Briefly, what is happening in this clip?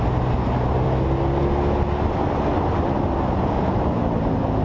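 Motorcycle V-twin engine ridden hard through bends, its note repeatedly rising and falling as the throttle opens and closes.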